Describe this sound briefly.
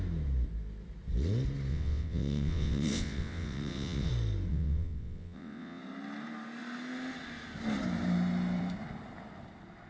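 BMW E36 M3 straight-six through a BMP Design cat-back exhaust, running at a steady idle just after a cold start.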